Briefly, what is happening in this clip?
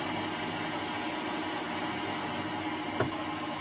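Metal lathe running with the chuck spinning while a carbide tool turns an aluminium part down.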